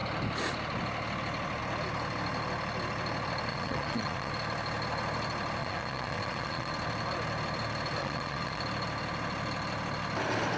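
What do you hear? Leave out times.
Diesel engines of JCB farm machines running steadily.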